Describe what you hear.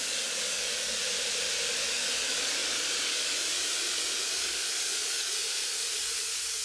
Sound effects > Natural elements and explosions
Effervescent granules poured into liquid and reacting naturally. Great for chemical reactions, liquid detail, or organic texture.